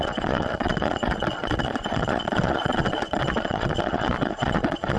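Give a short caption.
Action camera strapped to a running dog's back, jostling in its mount: a dense, continuous clatter of rapid irregular knocks from the bouncing camera and the dog's strides, with a faint steady high whine underneath.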